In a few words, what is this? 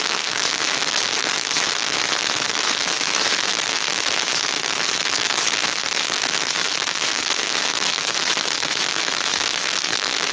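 rain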